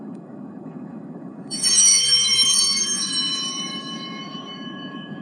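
Altar bell rung once at the elevation of the consecrated chalice: a bright ring of several high tones that starts suddenly a little over a second in and fades away over about three seconds.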